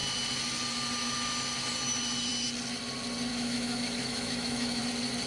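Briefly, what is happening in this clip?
Power tool motor running steadily at one pitch while cutting metal.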